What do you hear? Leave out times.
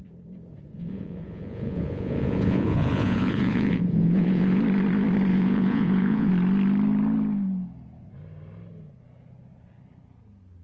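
Cross-country rally buggy engine revving hard as the buggy drives through sand, its note rising and falling with the revs. It comes in two loud stretches that each cut off suddenly.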